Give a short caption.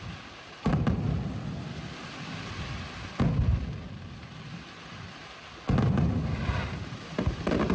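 Aerial firework shells bursting with sharp bangs. A few widely spaced bangs come first.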